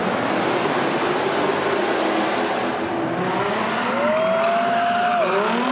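Car spinning donuts: tyres screeching continuously on the pavement over the running engine. A pitched squeal rises and holds from about four seconds in, then drops away sharply about a second and a half later.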